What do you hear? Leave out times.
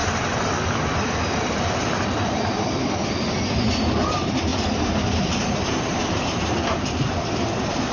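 Big Thunder Mountain Railroad mine-train coaster running on its track through a rock tunnel: a steady clatter and rumble of the train's wheels, with some squealing.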